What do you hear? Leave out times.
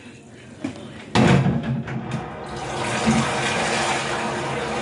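Water poured into a metal cooking pot over raw beef chunks and whole spices, splashing as the pot fills: the water going in for the pulao's meat stock. The pouring runs in two spells.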